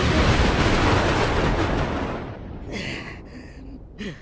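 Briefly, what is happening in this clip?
Anime thunderstorm effect.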